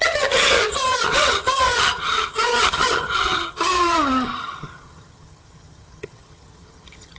WARNING: THIS AUDIO IS VERY LOUD.
“Perfect” laugh for horror games!